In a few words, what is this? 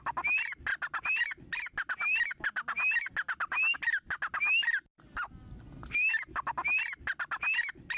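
francolin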